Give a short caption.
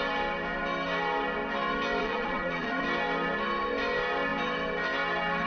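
Church bells pealing: several bells ringing together in a steady stream of strokes, each stroke leaving a long ringing hum that overlaps the next.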